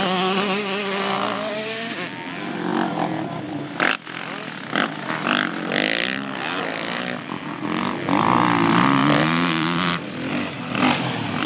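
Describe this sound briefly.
Motocross dirt bikes racing, their engines revving up and down over and over as the riders work the throttle and shift through the jumps and turns.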